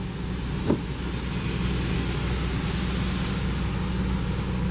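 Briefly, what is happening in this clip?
Mitsubishi L200 pickup's diesel engine idling steadily.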